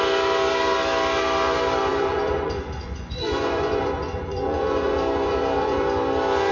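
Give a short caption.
A diesel locomotive's air horn sounds long blasts as the train approaches.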